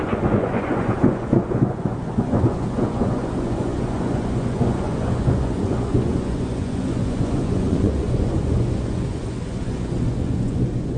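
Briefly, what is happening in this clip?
A thunderclap rolling on as a long rumble that slowly dies away.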